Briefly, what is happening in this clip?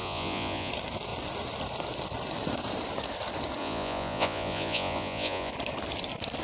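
Egg-stuffed chilli bajji deep-frying in hot oil in a black pan.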